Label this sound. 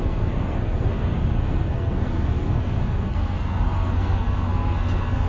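wind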